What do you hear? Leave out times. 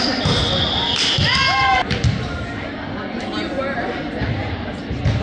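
A volleyball being served, hit and bumped in a gym, each contact a sharp smack echoing off the hall. Sneakers squeak on the hardwood floor now and then, over a steady murmur of spectators and players talking.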